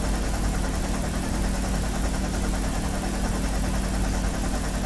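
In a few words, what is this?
hum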